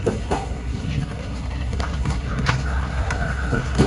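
Chickens, with a rooster crowing faintly in the second half, one long held call, and a few short clucks early on.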